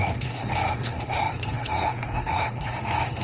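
Small dog licking whipped cream out of a paper cup: a steady run of wet laps, a little under two a second.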